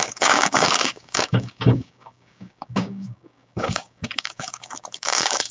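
Foil trading-card pack wrappers crinkling and tearing as packs are ripped open, in irregular bursts with a pause in the middle.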